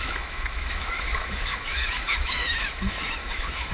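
Whitewater rapids rushing around a downriver racing kayak, with paddle strokes and water splashing against the hull close to the microphone. A brief high-pitched shout or call comes around the middle.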